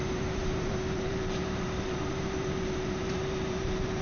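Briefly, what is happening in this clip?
Toyota forklift running steadily: a constant humming whine over a low rumble.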